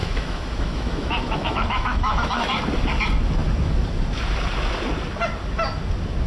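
Waterfowl calling on a pond: a quick run of short calls starting about a second in, then a few single calls later on, over a steady low background rumble.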